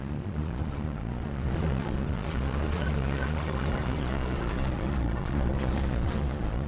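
Steady low rumble of passing vehicle traffic, growing a little louder about one and a half seconds in.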